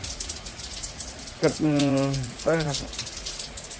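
Steady rain falling on a paved driveway and concrete steps: an even hiss sprinkled with many small drop ticks.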